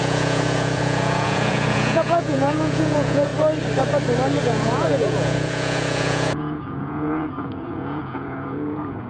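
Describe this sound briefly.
Race car engines running hard on a muddy off-road track.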